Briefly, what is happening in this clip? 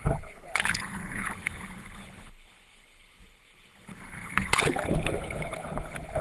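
Pool water splashing and sloshing as a kayak is capsized and rolled back upright, heard up close from the kayak's deck.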